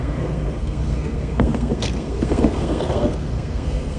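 Wind rumbling on the microphone, with a few light clicks as metal tongs drop sweetgum balls into a plastic container, and faint children's voices in the background.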